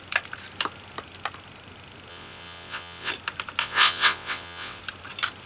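Light clicks and small knocks of plastic and metal parts of a Mac mini's internal assembly being handled and pressed together, with a louder click about three and a half seconds in.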